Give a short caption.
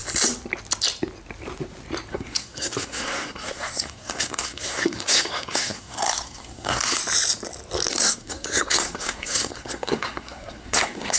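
A person biting and chewing tough hard chicken, with irregular crunches, clicks and wet mouth and lip sounds.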